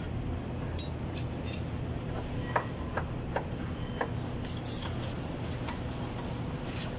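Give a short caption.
Scattered small metallic clicks and scrapes of hand tools, a screwdriver and a ratchet, working on a truck's disc brake caliper and pads, over a steady low hum.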